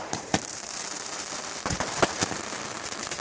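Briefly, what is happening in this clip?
Backyard consumer fireworks finale: many shots fired in quick succession, sharp launch pops and bursts over a near-continuous hiss of crackling effects, with only brief lulls between volleys.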